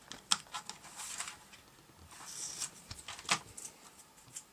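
Hands working at the plastic case of a clock radio kit: sharp clicks and knocks of the case being handled, with two short scratchy rasps of sticky tape being peeled off it.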